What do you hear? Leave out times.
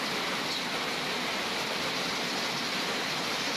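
Steady rain falling onto a shallow puddle and wet gravel, an even hiss with small sharp drop splashes standing out now and then.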